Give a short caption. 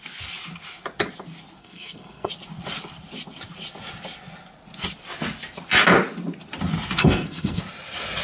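Plastic air filter housing and intake hose being handled and pushed into place: scattered knocks and clicks.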